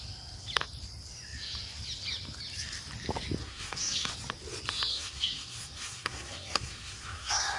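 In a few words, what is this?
birds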